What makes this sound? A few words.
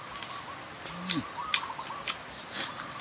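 dry leaves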